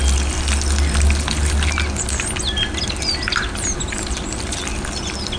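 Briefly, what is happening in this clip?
Hot oil sizzling and crackling in a pot as breaded egg bread balls deep-fry.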